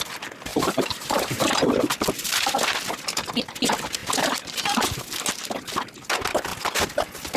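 Irregular knocks, taps and clatter of a metal-framed console table being handled during assembly.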